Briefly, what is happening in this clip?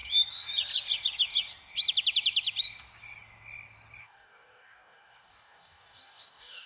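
Songbirds singing in a forest.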